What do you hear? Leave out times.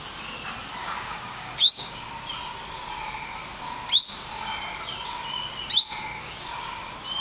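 Olive-backed (yellow-bellied) sunbird calling.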